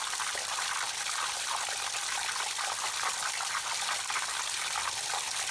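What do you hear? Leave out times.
Water gushing steadily from a pipe into a full plastic basin and splashing over its rim onto a tiled floor.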